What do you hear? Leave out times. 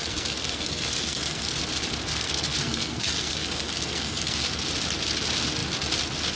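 Steady rain hitting a moving car, heard from inside the cabin as a dense patter over a constant low road rumble.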